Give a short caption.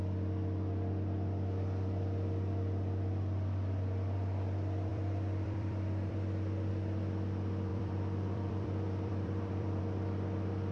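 Boatyard travel lift's engine running steadily.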